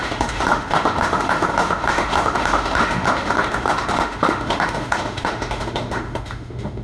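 Small audience applauding, with one loud, regular clapper close by; the clapping starts just after the start and dies away about six and a half seconds in.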